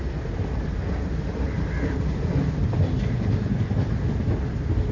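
Passenger train coaches rolling past, a steady rumble of steel wheels on the rails, a little louder midway.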